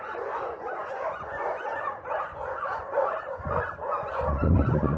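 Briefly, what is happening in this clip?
A pack of stray dogs barking and yelping together, many voices overlapping without a break.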